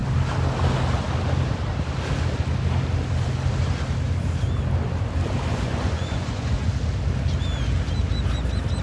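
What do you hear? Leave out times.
Gentle Gulf surf washing ashore.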